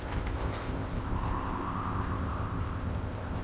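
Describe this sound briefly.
Steady city road-traffic noise.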